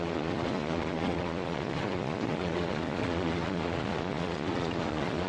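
Steady rush of a fast-flowing creek's current, an even hiss with no change in level.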